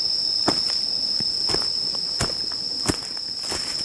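Night insects singing one steady high-pitched note without a break. Over it come footsteps on dry leaf litter, about every two-thirds of a second.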